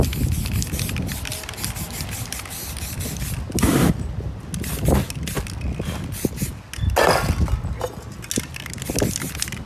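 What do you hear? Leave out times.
Aerosol spray paint cans hissing in short separate bursts, a dozen or so, as paint is sprayed over a stencil onto canvas.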